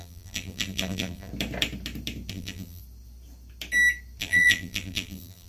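Mandine microwave oven running briefly with a low hum and rapid clicking, then two short beeps from its control panel about three and a half seconds in. The oven has started by itself on the door being closed, with no button pressed: the sign of a faulty open-door detection switch.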